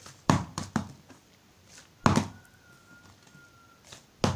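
Plastic bottle being flipped and landing on a hardcover book: a series of hollow knocks and thuds, three in quick succession about half a second in, the loudest a little after two seconds, and one more near the end.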